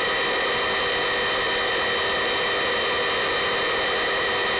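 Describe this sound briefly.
Helicopter hovering, its turbine engine and rotors running loud and steady, with a constant high whine over the rush of the rotor noise.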